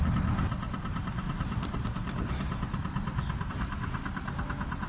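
A distant engine running steadily, a low rumble with a fast even pulse, with a few short high chirps and faint clicks now and then.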